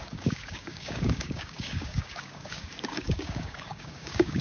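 Water trickling along a shallow channel across wet ground, with irregular soft thumps and splashes of barefoot steps in the mud.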